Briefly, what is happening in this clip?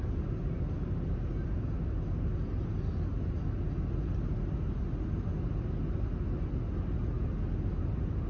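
Steady low rumble of tyre and engine noise inside a car's cabin as it cruises along an expressway.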